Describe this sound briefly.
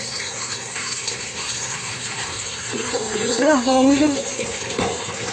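Gas stove burner on a low flame giving a steady hiss under a pot of water.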